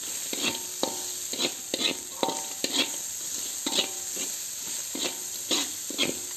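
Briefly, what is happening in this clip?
Chopped green chillies, shallots and garlic sizzling in hot oil in a wok, with a metal spatula scraping and clanking against the pan as they are stir-fried.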